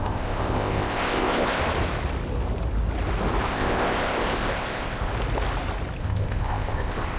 Yu’ao, Wanli Dist., New Taipei City - The sound of the waves